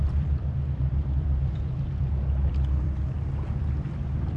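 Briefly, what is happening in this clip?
Steady low rumble of wind on the microphone over water moving against the jetty rocks, with a few faint ticks.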